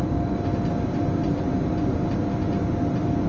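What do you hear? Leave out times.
Zürich S-Bahn train running, heard from the driver's cab: a steady rumble of the train on the track, with scattered sharp clicks from the wheels.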